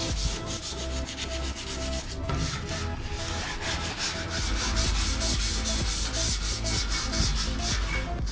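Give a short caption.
Sandpaper rubbed back and forth by hand along a rusty steel beam: a rhythmic, scratchy rasp of quick strokes.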